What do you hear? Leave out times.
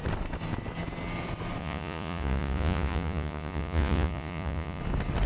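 Snowmobile engine running under way.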